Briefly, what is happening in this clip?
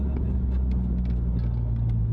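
Straight-piped BMW 1 Series engine and exhaust heard from inside the cabin.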